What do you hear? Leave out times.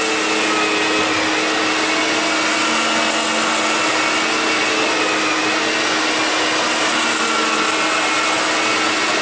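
Electrolux Grand Marquise model 1521 canister vacuum cleaner running steadily while its floor nozzle is pushed back and forth over carpet, picking up crumbs. Its whine wavers in pitch as the nozzle moves.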